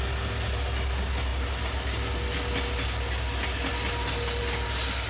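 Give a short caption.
A WDP4 diesel-electric locomotive.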